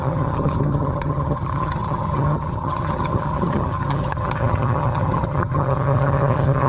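Onewheel XR electric board riding, its hub motor humming under wind rushing over the microphone. The hum rises in pitch near the end as the board speeds up.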